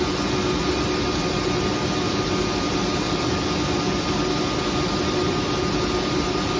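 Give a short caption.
Steady drone of a running pipe extrusion line's machinery, with several constant hum tones over an even mechanical noise.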